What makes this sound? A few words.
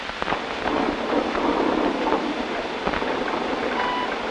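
background noise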